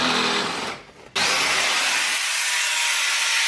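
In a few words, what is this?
angle grinder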